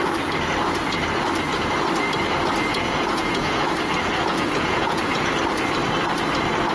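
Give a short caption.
Fully automatic welded wire mesh roll machine running: a steady, dense mechanical clatter with rapid fine clicks as it welds thin wire into mesh and winds it onto the roll.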